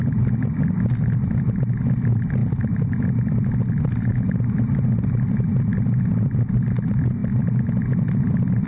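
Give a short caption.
Steady, loud low rumble of a running vehicle, unchanging in level and pitch throughout.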